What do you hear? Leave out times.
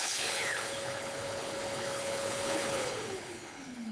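Sliding compound miter saw starting up and crosscutting an ash board, its whine shifting in pitch as the blade loads in the wood.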